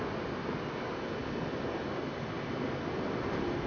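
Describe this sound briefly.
Subway train noise.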